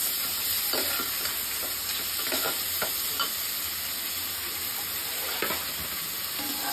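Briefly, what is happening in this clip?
Kakiya fish pieces and onion masala sizzling steadily in an aluminium pot.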